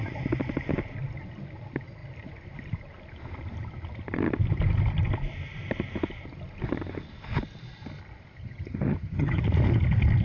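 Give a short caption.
Scuba diver's breathing underwater.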